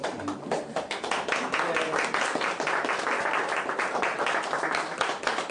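Hand clapping from a small group of people, a dense patter of claps starting just after the beginning, with voices talking through it.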